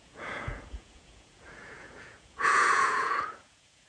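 A person breathing out: a faint breath about half a second in, then a longer, louder exhale near the three-second mark lasting about a second.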